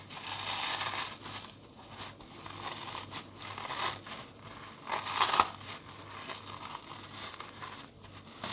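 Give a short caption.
Gloved hands slowly ripping crispy sponges apart: crackling, crunchy tearing in irregular bursts.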